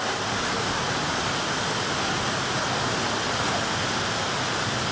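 Small artificial waterfall pouring steadily over rocks, an even rushing of falling water.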